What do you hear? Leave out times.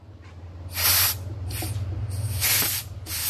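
Compressed-air blow gun from a small compressor giving many short, irregular blasts of hissing air at the wood.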